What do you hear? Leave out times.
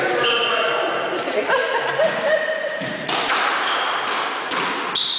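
Squash rally.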